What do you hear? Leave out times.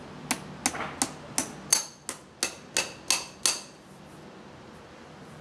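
Farrier's hammer driving horseshoe nails into a hoof wall.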